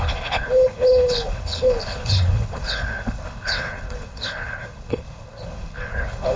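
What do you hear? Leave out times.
Birds calling.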